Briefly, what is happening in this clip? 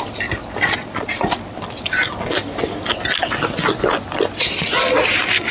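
Close-up chewing with frequent crisp crunches as mouthfuls of rice, fried pork and crisp papad are eaten, with fingers mixing food on the plate.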